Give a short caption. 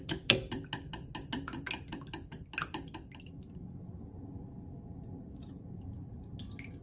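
Chopsticks beating two raw eggs in a bowl.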